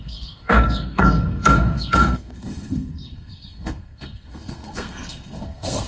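Four sharp hammer strikes about half a second apart, each with a short ringing tone.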